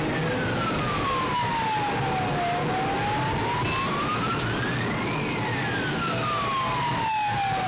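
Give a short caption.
Police car sirens on a slow wail.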